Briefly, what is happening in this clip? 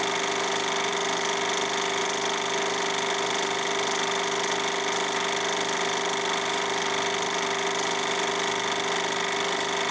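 Film projector running: a steady mechanical whir with a fast, even rattle.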